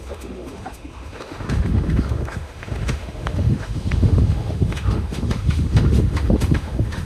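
Footsteps walking across a packed-earth and concrete yard: an irregular run of soft steps over a low rumble, starting about one and a half seconds in.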